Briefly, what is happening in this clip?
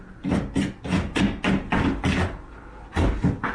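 Bengal kittens playing with a box: repeated light knocks, taps and scratchy rustling of paws and bodies against the box, coming in busy bursts with quieter stretches between.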